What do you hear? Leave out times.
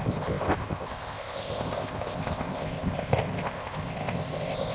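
Wind rumbling and buffeting on the microphone, uneven in strength, over a low steady hum.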